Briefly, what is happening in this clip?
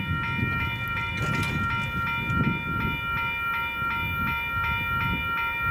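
Union Pacific freight train approaching.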